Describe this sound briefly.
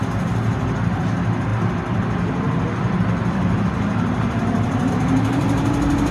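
Hong Kong MTR Tsuen Wan Line M-Train electric multiple unit pulling out of an underground station.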